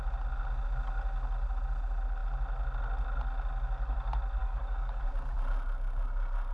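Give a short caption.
Sportfishing boat's inboard engines running steadily under load, heard loud from high on the boat, as the boat manoeuvres behind a hooked marlin and churns up white water astern.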